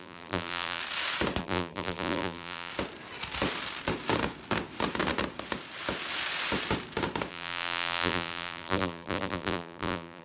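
Fireworks display: many sharp bangs and pops in quick succession, with stretches of crackling, hissing sparkle from the bursting shells between them.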